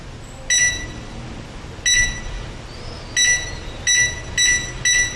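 Touch keypad of a Maadok X1 smart door lock beeping once per key press as a passcode is entered: six short, high beeps at uneven intervals.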